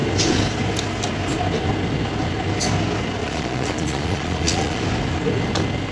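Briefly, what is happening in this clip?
Steady rumbling background noise with a low hum.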